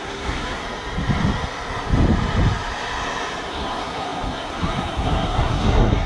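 A gas torch burning with a steady loud hiss as it heats an old rubber subframe bushing to free it.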